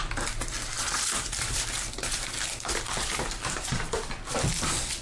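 Foil-wrapped trading-card packs crinkling and rustling as they are handled, with faint scattered clicks and taps.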